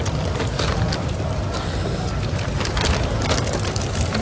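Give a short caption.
Steady murmur of a large crowd in a big reverberant hall, with close-up rustling of plastic bags and small clicks and clatter of food packets and cups.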